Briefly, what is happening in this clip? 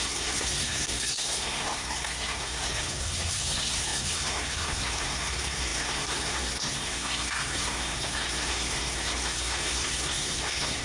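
Kitchen faucet running into a sink while mustard greens are rinsed and rubbed by hand in a basin of water.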